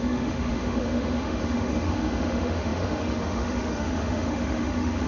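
Liquid-fuel radiant tube burner firing hard, a loud, steady roar of combustion and its air blower with a constant low hum, burning what is called 'thermonuclear'.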